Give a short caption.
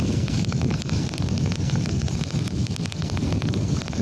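Wind buffeting the microphone of a motorcycle under way, a loud gusty rumble that eases briefly a few times, with the bike's engine and the road noise beneath it.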